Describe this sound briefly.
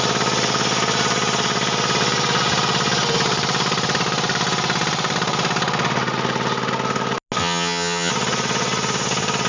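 Portable circular sawmill running.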